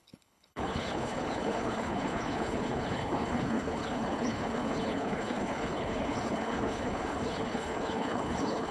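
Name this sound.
construction site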